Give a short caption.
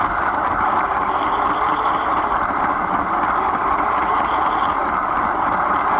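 LEGO train rolling on plastic track, heard from a camera riding inside the passenger car: a steady rattling rumble of wheels and running gear, with a faint whine that rises and falls in pitch now and then.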